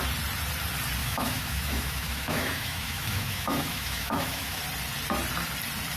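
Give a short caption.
Thick egg masala gravy sizzling and bubbling in a nonstick pan, with a wooden spatula stirring through it and tapping against the pan several times.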